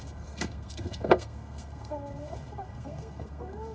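Hens clucking in several short, low, curving calls through the second half, after two sharp knocks in the first part, the louder one a little over a second in.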